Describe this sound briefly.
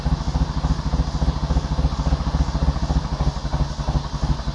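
Forklift engine idling with a rapid even pulse.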